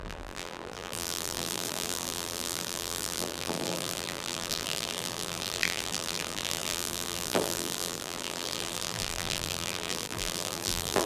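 Kitchen tap running water into a steel sink while eggs are rinsed under the stream, the flow starting about a second in. A few light knocks sound over the water.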